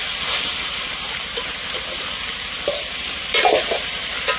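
Vegetable curry sizzling in a metal pot over a wood fire, with a ladle stirring and clinking against the pot, loudest about three and a half seconds in. The curry is fully cooked.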